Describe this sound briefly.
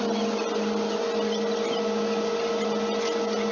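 Diesel engines of heavy piling and excavating machinery running steadily.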